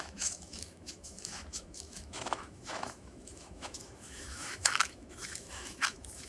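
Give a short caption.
Caulking a log wall: fibre rustling and being pushed into the cracks between the logs.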